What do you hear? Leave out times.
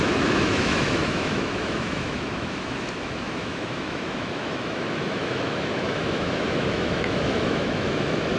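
Sea waves surging and washing over shore rocks.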